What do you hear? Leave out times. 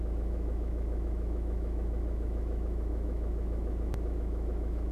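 Skoda Octavia Mk2's engine idling, heard from inside the cabin as a steady low hum.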